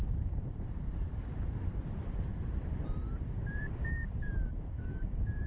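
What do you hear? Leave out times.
Paragliding in flight: heavy wind rush on the microphone, with a variometer beeping in short high tones that step up and down in pitch, signalling lift.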